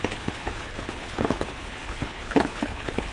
berlin, sanderstraße: vor restaurant - the city, the country & me: in front of greek restaurant
under the awning of the restaurant
the city, the country & me: june 5, 2012
99 facets of rain
Berlin, Germany, June 2012